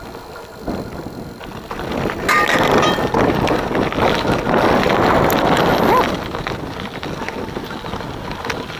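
Mountain bike riding over a rough gravel track: tyres crunching on loose stones while the bike rattles and clicks over the bumps. The rattling is loudest for a few seconds, starting about two seconds in, then it settles to a steadier rolling noise.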